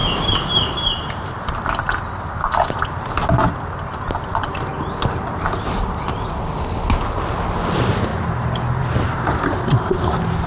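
Scattered clicks, taps and light scrapes of hands against metal at a motorcycle engine's water pump coolant drain, as the old crushed copper sealing washer is picked off, with the loudest knock about three and a half seconds in.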